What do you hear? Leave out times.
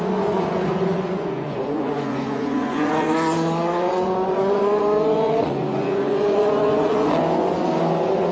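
A pack of Formula Renault 2.0 single-seaters accelerating, their 2.0-litre four-cylinder engines at high revs. Several engines overlap, each pitch climbing and dropping back again and again as the cars shift up through the gears.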